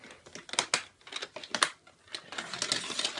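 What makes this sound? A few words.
toy cars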